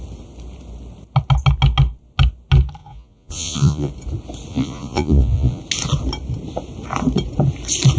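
Wire whisk and then a spatula folding meringue into a thick batter in a glass bowl: soft, wet, irregular squelches and swishes with light taps and scrapes against the glass. There is a brief cut to silence about three seconds in.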